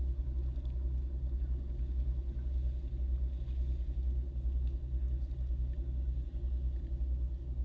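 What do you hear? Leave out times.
Tour boat's engine running steadily with a low rumble as the boat moves through the harbour.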